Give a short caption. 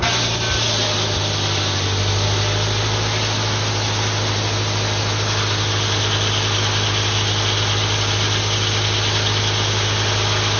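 Farmall M tractor's four-cylinder engine running steadily, belt-driving a Foley Belsaw circular sawmill.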